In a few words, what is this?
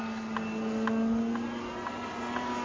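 RC airplane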